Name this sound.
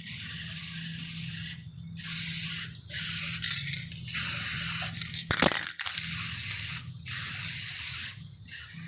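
spray can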